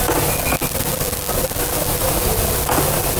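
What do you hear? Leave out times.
A handful of sharp computer keyboard key clicks, irregularly spaced, over a low steady hum.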